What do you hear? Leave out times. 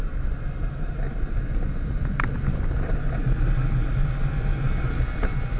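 Low, uneven rumble and wind on the onboard microphone of a switched-off Formula One car as it is rolled back into the garage, with a few light knocks and clunks.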